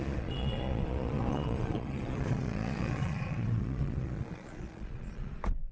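Street traffic noise, with vehicle engines running and passing. About five seconds in there is a loud thump, after which the sound drops suddenly to a quiet hush.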